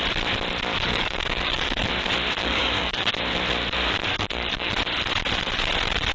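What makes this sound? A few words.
radio static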